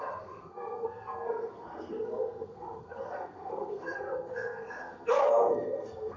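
Dogs barking and whining in a shelter kennel, with one loud, sharp bark about five seconds in.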